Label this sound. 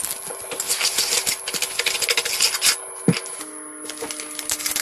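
whisk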